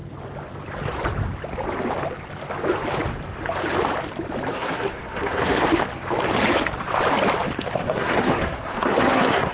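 Footsteps wading through shallow water, each step a splash, about one a second, starting about half a second in.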